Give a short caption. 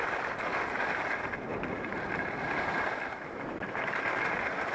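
Edges scraping and sliding over firm groomed snow through a run of turns.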